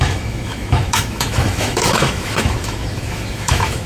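Handling noise from wiring a fluorescent light fixture: about seven irregular light clicks and taps as wires and small plastic parts are handled against the sheet-metal housing.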